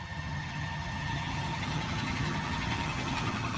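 JR 719-series electric multiple unit, two two-car sets coupled, running past: a steady rail and running noise with a thin steady whine, the hiss growing louder near the end as the train draws closest.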